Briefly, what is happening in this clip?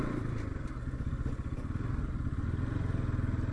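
Motorcycle engine running steadily as the bike is ridden slowly along a dirt track.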